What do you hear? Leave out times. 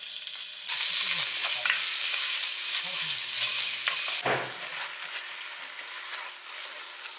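Kitchen utensils clinking and scraping.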